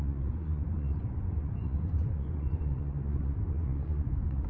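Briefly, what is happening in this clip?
Steady low rumbling background noise, with a few faint short bird chirps scattered through it.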